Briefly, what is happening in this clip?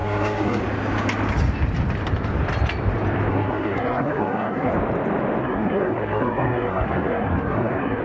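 Airbus A380 landing: loud, steady jet engine noise as the four-engine airliner comes in over the runway and rolls out.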